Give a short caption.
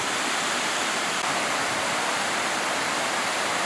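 Water from an overflowing dam rushing down a concrete spillway chute and churning into the plunge pool at its foot: a steady, unbroken rush of white water.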